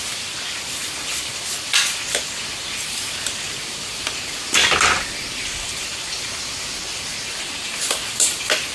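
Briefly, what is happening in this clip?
A knife splitting and shaving a thin bamboo strip: scattered sharp cracks and short scraping strokes.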